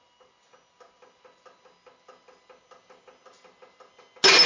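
A bolt loaded in shear under a hydraulic press snaps near the end with a sudden loud crack, a second crack just after, and a short metallic ringing that fades quickly. The bolt is failing in shear at roughly 1.75 tonnes of load. Faint rapid ticking comes before the break.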